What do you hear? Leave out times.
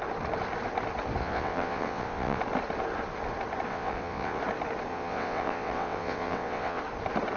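Electric bicycle riding over brick paving: a steady tyre rumble with many small rattles and clicks from the bike and a tool hanging on the handlebars, over a faint steady whine.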